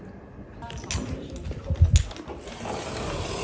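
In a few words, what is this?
handling noise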